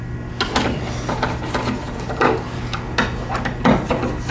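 Hand screwdriver tightening the mounting screws of a door lock's metal back plate: small irregular clicks and ticks, with a few sharper clicks toward the middle and the end, over a steady low hum.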